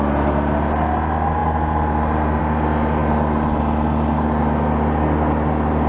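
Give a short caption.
2002 Polaris Sportsman 700 ATV engine running while plowing snow with its front plow.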